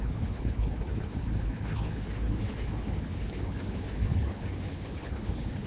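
Koi pond water running and trickling steadily, with a low rumble underneath.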